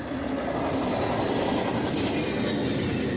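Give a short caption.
Intermodal freight cars of a fast-moving BNSF Z train rolling past: a steady rumble and clatter of steel wheels on the rails.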